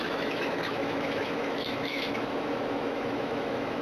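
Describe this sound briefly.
Smoothie bottles being filled with water and handled: irregular scraping, clicking and splashing in two spells, over a steady low hum.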